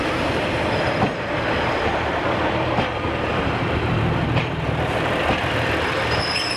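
Class 143 Pacer diesel railbus running past at low speed, its underfloor diesel engines droning steadily. A few sharp wheel knocks come about every second and a half.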